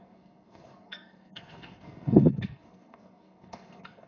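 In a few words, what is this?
finch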